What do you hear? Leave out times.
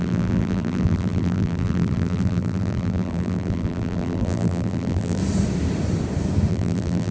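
CSX freight train's tank cars and hoppers rolling past, wheels rumbling on the rails.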